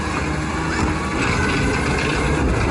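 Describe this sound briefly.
Autocar refuse truck with a McNeilus ZR automated side-loader body running at the curb, its engine and hydraulics rising and falling in pitch, with repeated metal clanks and knocks.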